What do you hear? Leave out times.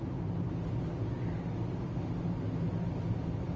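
Steady low hum with a hiss over it, unchanging throughout: background machine noise such as an air conditioner or fan.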